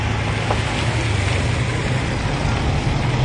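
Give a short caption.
A vehicle engine idling steadily, a low even hum.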